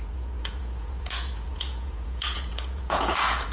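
Scattered sharp plastic clicks and taps, then a short cluster of clicks and rustling near the end, as a Milani highlighter compact in a clear plastic case is handled and opened.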